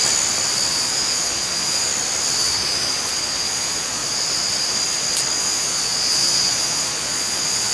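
Insects trilling steadily in two high pitches, with one faint click a little past halfway through.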